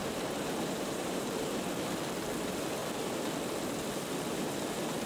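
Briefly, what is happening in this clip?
Heavy thunderstorm rain pouring steadily onto pavement, a constant downpour.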